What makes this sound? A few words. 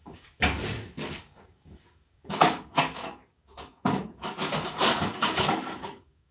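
metal tools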